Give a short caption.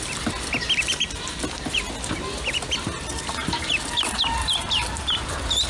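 Pekin ducklings peeping.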